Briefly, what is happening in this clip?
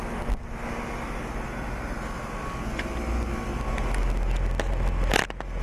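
2003 Rheem Classic heat pump outdoor unit running in heat mode: a steady low hum from the compressor and condenser fan, with a heavy rumble of fan air rushing over the microphone held above the top grille.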